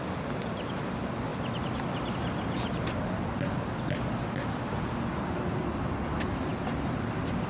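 A basketball bouncing three times on a hard outdoor court, about half a second apart, over steady outdoor background noise.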